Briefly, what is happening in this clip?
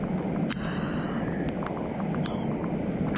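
Rushing creek water as a steady wash, with irregular sharp taps of rain striking close to the microphone, a few ringing briefly.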